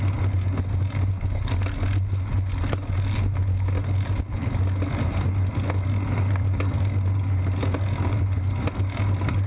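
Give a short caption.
Steady low rumble of wind buffeting and road vibration picked up by a seat-post-mounted GoPro Hero 2 as the bicycle rolls along a paved path.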